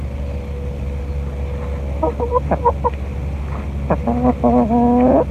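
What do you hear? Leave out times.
Hens clucking.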